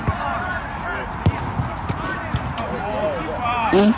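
A football being kicked, with a light touch near the start and one hard strike about one and a half seconds in, the shot that scores. Players are shouting in the background, louder near the end.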